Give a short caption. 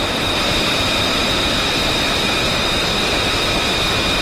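F-35 Lightning II fighter's jet engine running: a loud steady rush with several high whining tones.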